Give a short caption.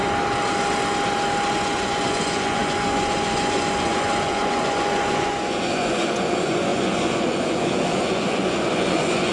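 Jet airliner engines heard in three cut-together clips. First a Boeing 737-800's CFM56 turbofans taxiing with a steady whine.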